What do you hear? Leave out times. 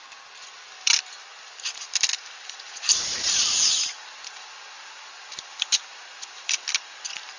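Workshop handling sounds: a steady hum with a few sharp clicks.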